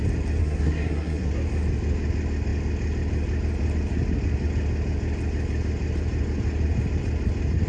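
A heavy diesel engine idling steadily, with a low even hum; the sound changes abruptly near the end.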